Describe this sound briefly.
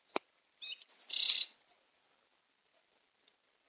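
Small birds chirping in short, high calls.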